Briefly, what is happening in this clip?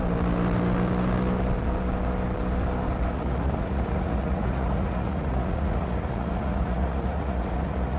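Motorcycle engine and exhaust running at steady cruising revs, with wind noise underneath.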